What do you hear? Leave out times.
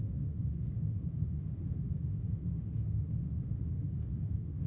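Airliner jet engines and runway rumble heard from inside the passenger cabin during the takeoff run: a loud, steady, low roar.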